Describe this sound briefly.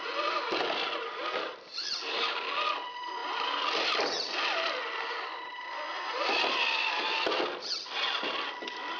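Radio-controlled Tamiya F350 High-Lift truck crawling over broken brick and rubble. Its electric motor and gearbox whine with a thin steady high tone that comes and goes, over constant crunching and clattering of tyres and stones.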